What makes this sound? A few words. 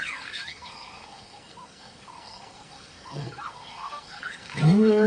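birds and lion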